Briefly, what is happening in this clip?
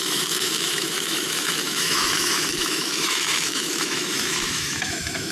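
Trout and trout eggs frying in butter in a small camp pan: a steady sizzle, with a few sharp pops.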